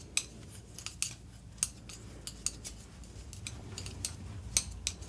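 Knitting needles clicking and tapping against each other as stitches are knitted and purled: faint, irregular clicks, a few a second, some sharper than the rest.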